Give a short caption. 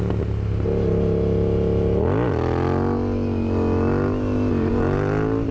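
Yamaha MT-07 parallel-twin with an aftermarket M4 exhaust, revving hard under acceleration while riding.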